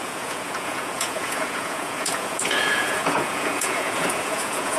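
Hands handling a small taped receiver and its wires, giving a few scattered, faint sharp clicks and light rustling.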